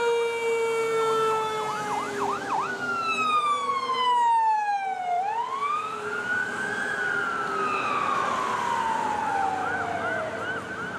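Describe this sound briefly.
Sirens of several responding emergency vehicles, including ambulances and a fire engine, sounding loudly together as overlapping wails that rise and fall.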